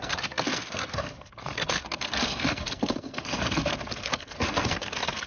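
Plastic toy cars and trucks clattering and scraping against each other and the sides of a clear plastic storage bin as a hand rummages through them, a dense run of rattles and clicks.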